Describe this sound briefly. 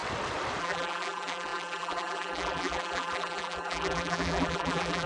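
Steady rushing of flowing water, like a stream, with no pauses or changes.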